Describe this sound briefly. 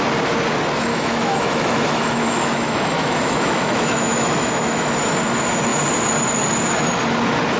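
Steady hum of a busy Shinkansen station platform beside a standing N700-series bullet train.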